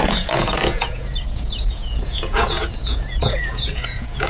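Small birds chirping and singing in the background. A few short knocks and clatters cut across the birdsong, the loudest about half a second in and another near the end.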